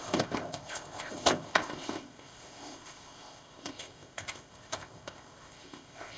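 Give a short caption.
Furnace control compartment cover being handled and fitted into the cabinet: scattered light clicks, knocks and metallic clatter.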